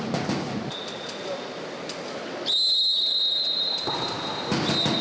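Referee's whistle during a water polo match: a steady shrill tone, faint at first, then a loud blast lasting just over a second about three seconds in, and a short chirp near the end, over the noise of the pool hall.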